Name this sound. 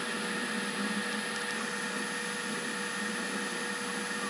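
machine hum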